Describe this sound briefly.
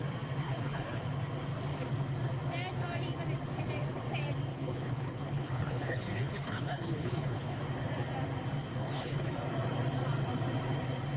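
Electric potter's wheel running at steady speed with a constant low motor hum while a small clay bowl is thrown on it.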